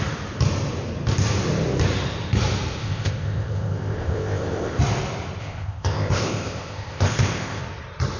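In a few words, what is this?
basketball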